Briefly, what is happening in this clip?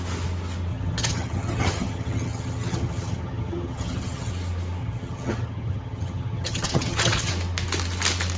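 Cardboard box flaps being opened and plastic-wrapped bedding packages handled.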